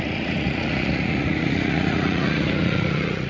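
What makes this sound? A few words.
vehicle engine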